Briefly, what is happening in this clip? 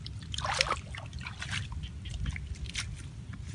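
Shallow muddy water sloshing and splashing as hands scoop and push through it, in short irregular splashes.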